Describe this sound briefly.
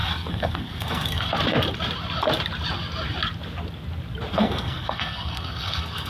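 Sea water sloshing and splashing at a fishing boat's side, with scattered sharp splashes and knocks over a steady low rumble.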